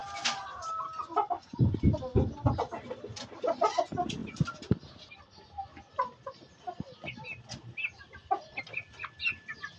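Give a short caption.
A flock of chickens clucking and calling, with three longer drawn-out calls standing out.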